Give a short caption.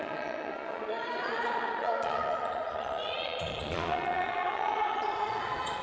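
Handball bouncing on a wooden sports-hall floor as it is dribbled, mixed with players' and spectators' calls and shouts, all echoing in a large hall.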